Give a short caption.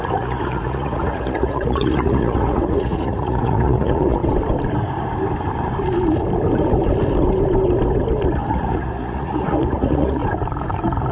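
Water churning and gurgling steadily, with irregular swells.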